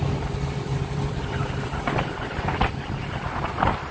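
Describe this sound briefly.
A boat's outboard motor running steadily, with wind on the microphone and water rushing past the hull.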